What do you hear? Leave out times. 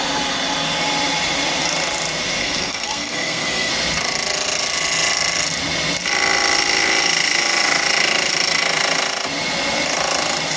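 Metal lathe running, its cutting tool machining a flour-mill bearing cup held in a four-jaw chuck: a steady scraping hiss over the hum of the spinning chuck.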